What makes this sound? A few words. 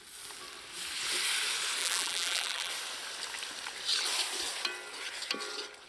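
sizzling pan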